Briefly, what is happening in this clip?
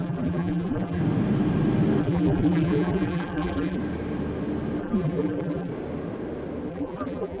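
Recorded train sound played back over loudspeakers.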